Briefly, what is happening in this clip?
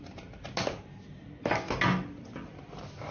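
Cardboard pizza box being opened, its seal slit with a knife and torn free from the lid: a handful of sharp clicking, scraping and tearing sounds.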